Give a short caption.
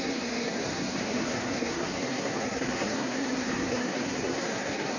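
Racing go-kart engines running together on a track.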